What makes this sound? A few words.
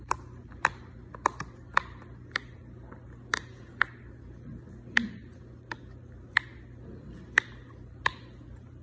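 pop-it toy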